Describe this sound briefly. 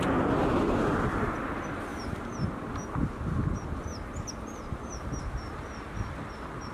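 A car passes on the road close by.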